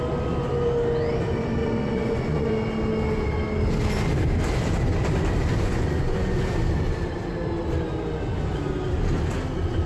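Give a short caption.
DAF DB250LF double-decker bus heard from inside the lower deck while under way.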